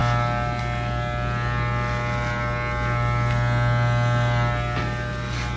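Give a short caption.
Electric hair clippers buzzing steadily as they are run over very short hair close to the scalp.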